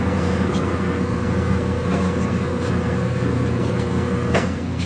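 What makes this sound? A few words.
machine hum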